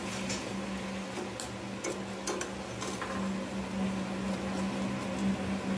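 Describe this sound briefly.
Breaded pies shallow-frying in hot oil in a nonstick pan, a steady crackling sizzle, with sharp clicks of metal tongs against the pan as the pies are turned and lifted.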